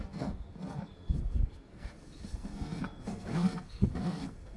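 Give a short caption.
Farrier's hoof rasp filing a horse's hoof held on a hoof stand, in quick, evenly repeated scraping strokes.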